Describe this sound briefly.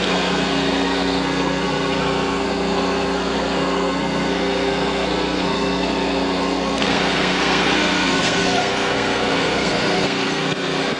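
Small gasoline engine of a Split-Fire 2265 log splitter running at a steady, even speed.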